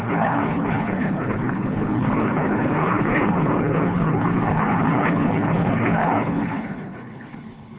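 Propeller airplane engines droning steadily. The drone fades to a fainter, more distant sound about six and a half seconds in.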